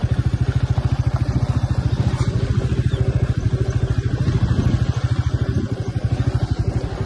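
Motorcycle engine running at a steady pace while riding, a rapid, even exhaust beat that eases off slightly about five and a half seconds in.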